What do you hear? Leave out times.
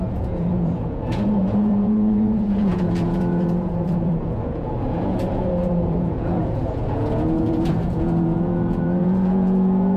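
Opel Astra GSi rally car's four-cylinder engine at high revs, heard from inside the cabin, the revs climbing and dropping again and again with gear changes and braking, with occasional sharp knocks.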